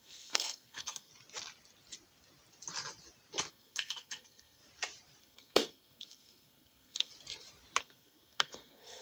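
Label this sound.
slime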